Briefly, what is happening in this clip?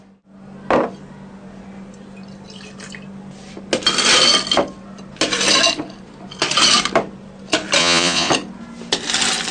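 Cafe drink preparation: cups, utensils and containers clattering and scraping.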